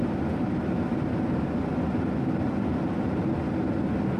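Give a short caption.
Airliner cabin noise in flight: the even, steady drone of the engines and rushing air, deepest and strongest in the low range, with no change throughout.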